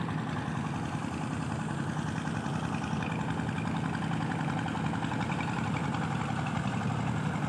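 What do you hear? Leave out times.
Diesel engines of small farm tractors, including a two-wheel walking tractor pulling a flatbed trailer, running with a fast, even chugging as they drive along the road.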